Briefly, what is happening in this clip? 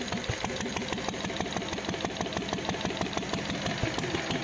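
1945 Lister D single-cylinder petrol stationary engine, a reverse-rotation example, running steadily with an even, rapid beat of firing strokes.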